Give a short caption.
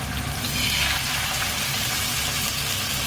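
Salmon fillets sizzling in hot oil in a frying pan.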